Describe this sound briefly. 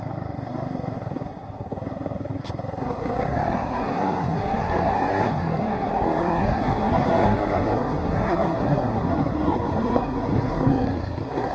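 Dirt bike engine revving up and down while being ridden.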